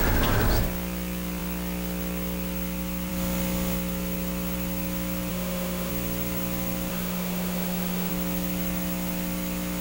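Steady electrical mains hum, low and unchanging, with several overtones. About half a second in, a louder rush of noise cuts off suddenly, leaving only the hum.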